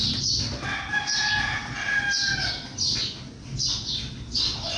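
A rooster crowing once, one long call of about two seconds, with short high bird chirps repeating about twice a second.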